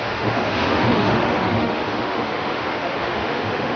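Steady, loud rushing noise with a flickering low rumble, typical of wind buffeting an outdoor microphone.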